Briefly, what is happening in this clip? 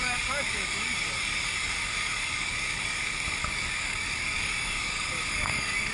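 Charged fire hose spraying water from its nozzle: a steady rushing hiss.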